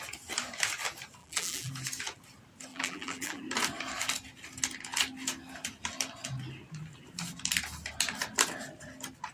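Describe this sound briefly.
A sheet of white paper being folded and creased by hand: irregular crinkling and rustling with many sharp little clicks as folds are pressed down.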